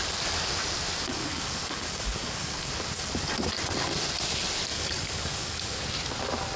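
Hot oil sizzling in a wok with a steady hiss and scattered crackles and pops while fried shallots are scooped out with a wire spider strainer.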